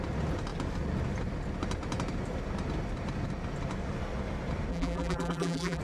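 Steady low rumble of a vehicle driving over a rough, potholed gravel road surface, with a few small knocks and rattles from the bumps.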